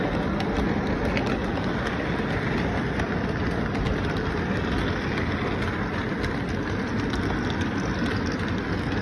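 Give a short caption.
Toy electric train running along its track close by.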